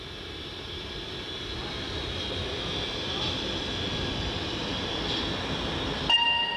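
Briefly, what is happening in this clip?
Road noise heard from inside a tour bus cruising on a motorway: a steady rumble of engine and tyres that slowly grows louder.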